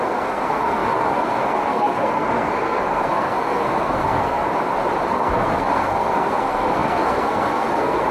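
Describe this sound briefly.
Steady rushing of fast-flowing river water, an even noise with no breaks or distinct events.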